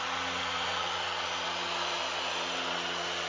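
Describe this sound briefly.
Harbor Freight dual-action polisher running steadily at about speed 4.5, its 4-inch foam pad polishing a yellowed plastic headlight lens under medium pressure.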